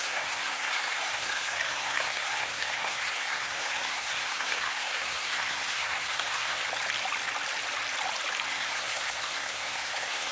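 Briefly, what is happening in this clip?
Small waterfall cascading over stepped rock ledges: a steady, even rush and splash of falling water.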